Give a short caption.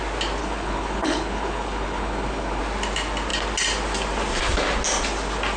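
A dog barking in short, scattered barks, mixed with sharp clicks and clatters as a plastic pet carrier and a metal hook latch on a wooden door are handled.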